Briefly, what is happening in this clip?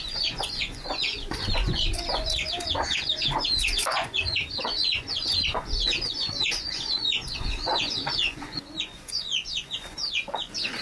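Chickens: a continuous stream of many high, short, falling peeps, typical of a brood of chicks, with a few lower clucks and scattered soft knocks.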